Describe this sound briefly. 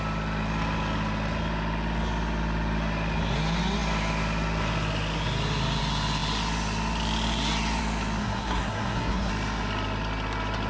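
Kubota tracked machine's diesel engine running under load, its pitch rising and falling several times as it works.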